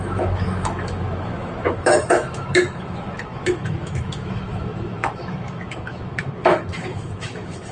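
Metal fork beating eggs in a ceramic bowl: irregular light clicks and taps of the fork against the bowl, with a few louder clinks about two seconds in and again near seven seconds.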